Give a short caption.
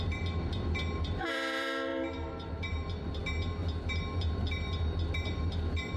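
Two EMD Geep diesel locomotives hauling a freight train, their engines making a steady low drone, while a multi-note air horn sounds four blasts for a grade crossing, alternating short and long.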